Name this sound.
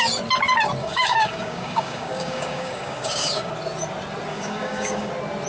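cat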